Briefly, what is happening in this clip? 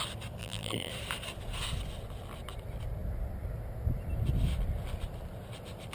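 Handling noise of a camera being moved and set down on grass: rubbing and scraping with scattered sharp clicks, over a low wind rumble on the microphone. No drone motors are running.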